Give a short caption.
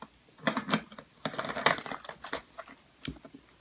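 Close handling of a plastic water bottle while drinking.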